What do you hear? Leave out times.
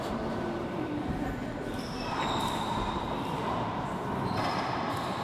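Steady, loud background din of a large indoor climbing gym hall.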